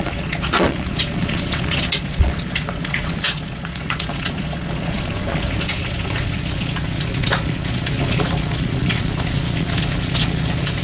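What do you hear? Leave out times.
Egg frying in hot bacon grease in a cast-iron skillet: a steady sizzle with many scattered sharp pops and spatters.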